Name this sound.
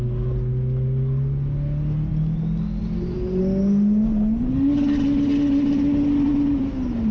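car engine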